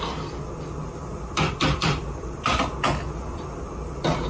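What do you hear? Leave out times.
Irregular knocks and clinks of dishes and utensils being handled at a kitchen counter.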